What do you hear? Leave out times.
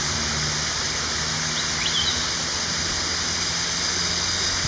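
Steady outdoor forest ambience: an even hiss with a faint, constant high-pitched drone.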